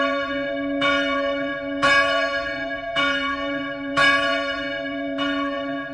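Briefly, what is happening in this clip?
A church bell ringing, struck at a steady, even rhythm, each stroke ringing on into the next over a sustained low hum.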